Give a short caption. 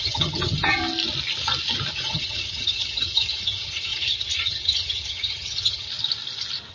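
Sliced onions sizzling and crackling in hot oil and ghee in a steel pot as they are stirred with a spoon.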